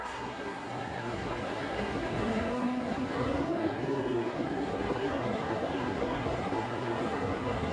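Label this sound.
subway train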